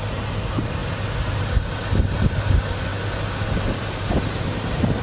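Ford F-250 pickup engine idling steadily, with a few irregular low thumps over it.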